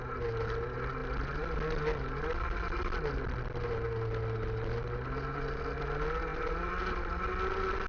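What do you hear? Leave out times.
Racing scooter's small two-stroke engine running hard, its pitch rising and falling as it accelerates and slows through the turns.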